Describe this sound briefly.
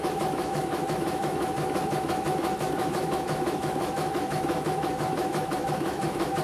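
CNY portable computerized embroidery machine stitching a design: the needle runs at a fast, even stitch rate while the hoop carriage steps the fabric, a steady mechanical chatter with a constant hum that does not pause.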